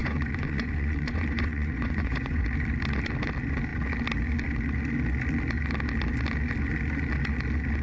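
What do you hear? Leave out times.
Wind buffeting the microphone of a camera on the move, with rolling noise: a steady low rumble with frequent small rattles and a faint steady whine.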